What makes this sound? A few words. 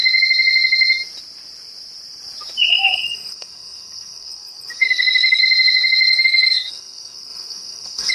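sparrowhawk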